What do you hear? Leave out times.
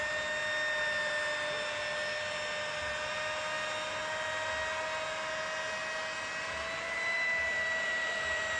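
Electric rotary polisher running steadily with a high whine as its pad buffs car window glass.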